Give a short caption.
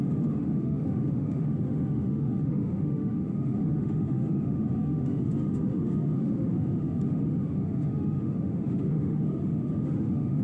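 Steady cabin noise of an airliner's jet engines and rushing air, heard from a window seat as the plane climbs: a dense low rumble with a thin steady tone on top.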